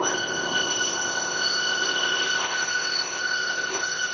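High-speed vertical bandsaw (Forrest Model 236R, blade speed about 3,000 feet per minute) running with a steady high-pitched whine over a broad machine rush. The whine sets in sharply just after the start and cuts off abruptly near the end.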